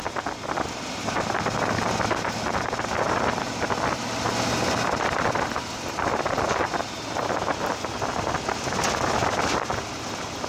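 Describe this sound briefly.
Wind buffeting the microphone in uneven gusts over the low, steady running of a vehicle driving slowly on a gravel dirt road.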